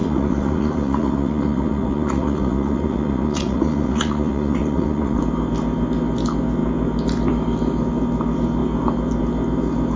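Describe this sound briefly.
A man chewing a mouthful of Jamaican beef patty close to the microphone, with scattered small mouth clicks over a steady low hum.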